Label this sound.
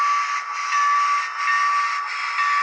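model train sound decoder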